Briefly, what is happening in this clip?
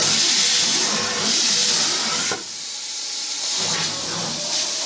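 CNC plasma cutter cutting holes in a steel exhaust header tube: after a few short clicks.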